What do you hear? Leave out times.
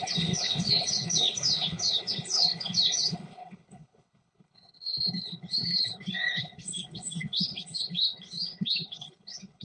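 A songbird singing two long phrases of rapid, repeated high chirping notes.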